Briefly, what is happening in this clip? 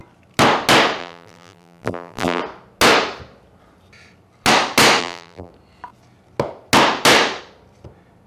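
Carving gouges held upright on the lines of a carved pattern, struck sharply from above to set in the design in the wood.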